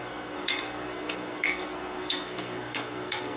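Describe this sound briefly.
Cutlery clinking against a bowl of noodle soup while eating.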